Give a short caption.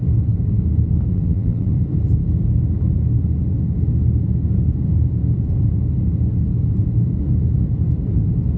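Steady low rumble of jet engines and rushing air heard inside the cabin of a Boeing 737 climbing after takeoff.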